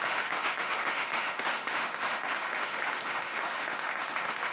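A small group applauding: steady clapping from a dozen or so people.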